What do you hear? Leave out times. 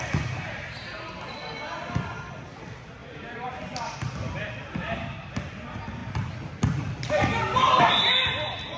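A basketball bouncing on a gym floor during play, with short knocks throughout, and players' and spectators' voices calling out in bursts several times, all echoing in a large gym hall.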